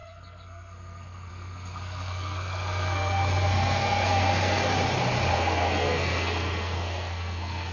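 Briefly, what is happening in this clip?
A diesel railbus sounds its horn as a warning before a level crossing without signals.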